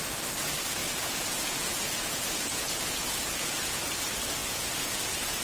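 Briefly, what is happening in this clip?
Heavy rain falling steadily on soil, grass and wet paving, with water pouring off a roof edge. A dense, even hiss with no thunder.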